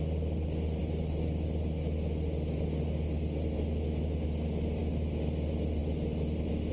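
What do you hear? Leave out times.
Cessna 152's four-cylinder Lycoming O-235 engine and propeller running steadily in flight, a constant low drone heard inside the cockpit.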